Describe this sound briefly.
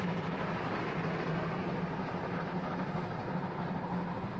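Heavy steam-hauled freight train running away into the distance: a steady rumble of the train on the rails, fading slowly.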